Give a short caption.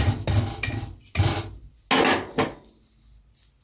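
Metal clanks and scrapes as a sheet-metal wood stove's door is opened and ash is shovelled out of its ash box, with several sharp knocks.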